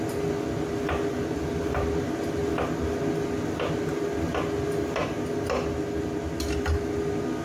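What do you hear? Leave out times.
A chef's knife knocks sharply on a wooden cutting board as it chops through a peeled vegetable.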